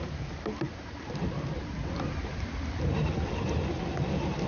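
Electric motor and gear drive of radio-controlled scale crawlers crawling over a leafy forest trail, a low rough drone with tyres crunching over debris. Two sharp knocks a little under a second in; the drive noise drops back soon after and picks up again about three seconds in.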